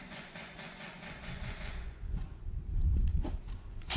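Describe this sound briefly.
Airsoft electric guns firing full-auto bursts of rapid, evenly spaced shots.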